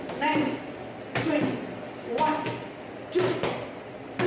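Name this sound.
punches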